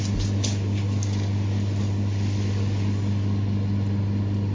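A steady low electrical hum under a faint hiss, with a few faint clicks in the first second.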